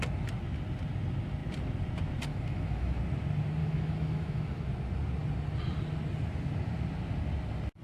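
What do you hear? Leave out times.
Steady engine and road rumble heard from inside a pickup truck's cab while it drives slowly over snowy streets, with a few faint ticks.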